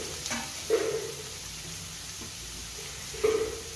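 Chopped onions sizzling in hot coconut oil in a nonstick pan, a low steady sizzle. A couple of short, louder knocks come about a second in and again near the end.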